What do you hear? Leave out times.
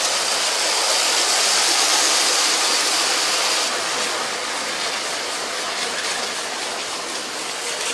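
Motorised LEGO train running past close by on plastic LEGO track: a steady clattering rattle of plastic wheels and gearing over the track joints.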